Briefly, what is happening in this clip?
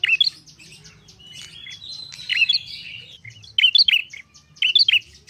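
A caged rufous-headed tailorbird (sold as prenjak kepala merah) calling.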